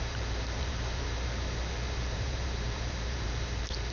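Steady low electrical hum and hiss of the recording's background noise, with a faint high whine over it and one small click just before the end.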